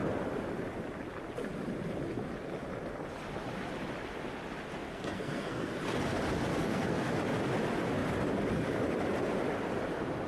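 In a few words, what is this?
ocean surf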